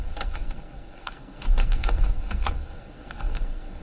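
Computer keyboard keystrokes: a name typed in short, irregular runs of clicks, with a dull low thud under the louder runs.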